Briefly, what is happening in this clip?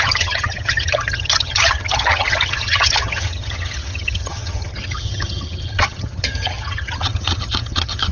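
Raw chicken pieces being swished and squeezed by hand in a steel bowl of water, with splashing and water dripping back into the bowl.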